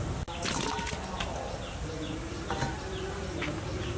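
Knocks and clatter of cooking things being handled, the loudest a sharp clack with a brief metallic ring about half a second in, then a few lighter taps.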